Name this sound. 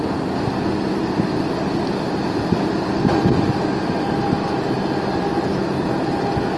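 engine rumble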